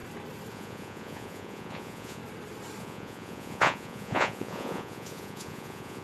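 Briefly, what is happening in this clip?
Scattered sharp knocks and clanks of tools and a workpiece being handled and set on a workbench, over a steady low background hum.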